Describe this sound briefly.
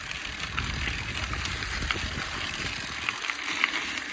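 Loaded touring bicycle rolling over a rough, rutted dirt road.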